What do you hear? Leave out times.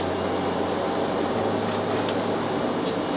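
Suction hose of a 3D printer's powder-handling station vacuuming up white printing powder.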